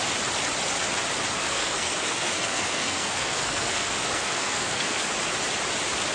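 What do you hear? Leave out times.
Heavy rain falling in a steady downpour, with water pouring off the edge of a roof.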